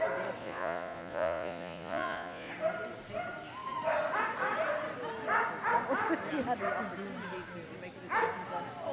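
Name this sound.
dog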